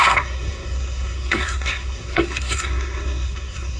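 Light handling of a metal canning-jar lid on a silicone tray: a sharp knock right at the start, then two faint taps about a second and a half and two and a half seconds in, with quiet room tone between.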